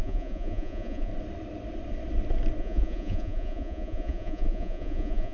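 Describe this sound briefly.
Storm wind buffeting a wooden barn owl nest box and its microphone: a deep, gusty rumble that swells and fades irregularly.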